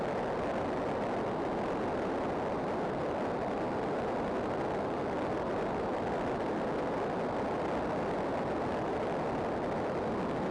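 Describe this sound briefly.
Steady, loud rushing noise from a SkyCruise 2400 RC plane in flight, heard through its onboard camera. The noise is even and unbroken, without a clear pitched tone.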